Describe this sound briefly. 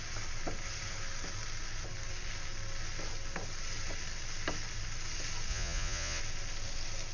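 Sliced mushrooms and onion, with cornstarch just stirred in, sizzling in a non-stick frying pan as a wooden spoon stirs them. There is a steady hiss of frying, with a scattering of light knocks and scrapes from the spoon against the pan.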